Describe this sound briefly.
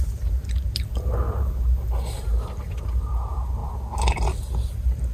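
Scattered crunches, clicks and scrapes, close by, over a steady low rumble.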